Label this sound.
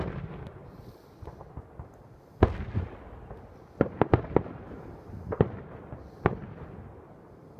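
fireworks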